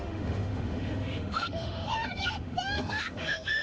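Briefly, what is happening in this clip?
Go-kart rolling along a dirt track with a steady low rumble, under children's high-pitched voices and squeals.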